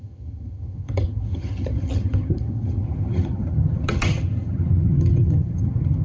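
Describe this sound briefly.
Scissors snipping open a package and the packaging being handled: scattered sharp clicks and light rustling.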